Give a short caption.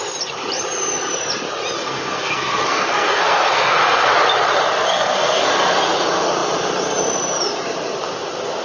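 Outdoor background noise that swells and fades several times, like something passing at a distance.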